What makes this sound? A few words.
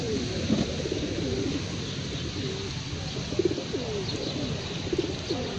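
pigeon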